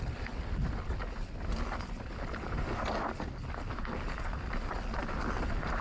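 Mountain bike rolling down a loose gravel and dirt trail: wind rumbling on the action-camera microphone, tyres crunching over the surface and the bike rattling, with a louder scrape of gravel about two and a half seconds in.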